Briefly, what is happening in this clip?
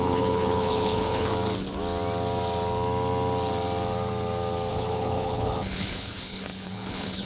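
String trimmer's small engine running at high speed, with the whir of the spinning line cutting grass.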